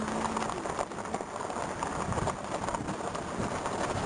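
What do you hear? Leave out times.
Vehicle driving over a rough, rocky dirt road: loud steady road noise with frequent knocks and rattles from the jolting.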